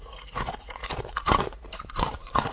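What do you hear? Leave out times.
Hard ice being bitten and chewed close to a clip-on microphone: a dense run of sharp crunches and cracks.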